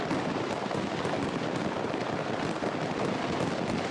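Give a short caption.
A burning load of fireworks crackling continuously.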